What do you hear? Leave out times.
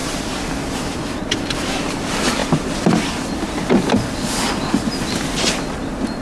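Sharp clicks and knocks from a 2022 Hyundai Elantra's fittings being worked by hand.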